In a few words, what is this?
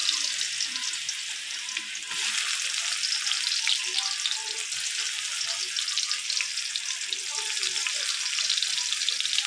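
frying food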